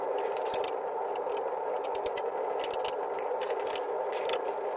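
Hex key turning the steel clamp screws on a Taig mill's column base: scattered small clicks and scrapes of metal on metal as the screws are tightened, over a steady background hiss.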